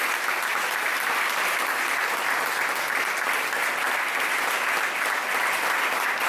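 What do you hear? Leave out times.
Audience applauding: a roomful of people clapping steadily.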